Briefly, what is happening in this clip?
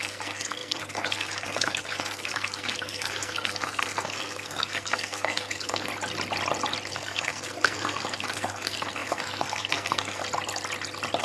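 Aquarium water trickling and bubbling steadily, full of tiny drips and splashes, over a low steady hum.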